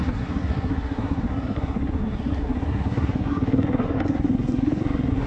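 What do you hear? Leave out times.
Honda XR600R single-cylinder four-stroke engine running steadily while riding at town speed.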